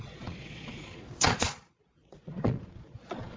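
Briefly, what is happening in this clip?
SOYI pneumatic nailer firing nails into pine slats and frame: about seven sharp shots at uneven intervals, with lighter knocks of wood being set in place between them.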